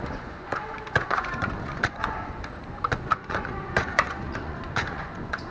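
Irregular sharp clicks and knocks, several a second, of hard objects clattering against each other.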